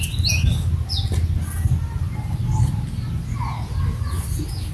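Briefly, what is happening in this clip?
Small birds chirping over a low steady rumble.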